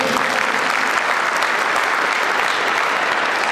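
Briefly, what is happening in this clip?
Audience applauding.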